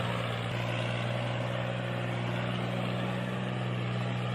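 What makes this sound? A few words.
tractor engine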